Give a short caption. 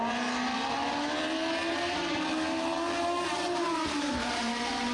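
Formula race car engine running at high revs.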